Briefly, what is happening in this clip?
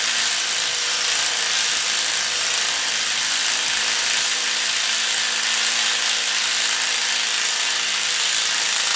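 Two DeWALT cordless impact drivers running together, their hammer mechanisms rattling steadily as they drive long fasteners into a wooden log.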